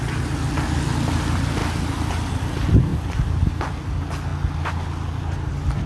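Road traffic: a vehicle engine humming steadily close by under a loud hiss of tyre and road noise, with a few sharp clicks along the way.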